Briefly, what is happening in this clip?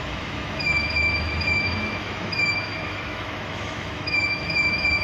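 Touchscreen keypad of a checkweigher beeping as keys are pressed: short high beeps in three quick clusters, over a steady hum from the running machine.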